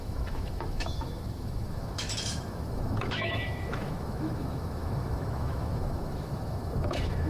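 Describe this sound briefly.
Sharp metallic clinks and knocks, about seven spread through, a few ringing briefly, over a steady high chirring drone of night insects.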